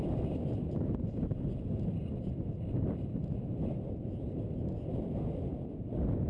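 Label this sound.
wind noise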